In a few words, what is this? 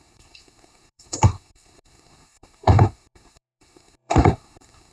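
knock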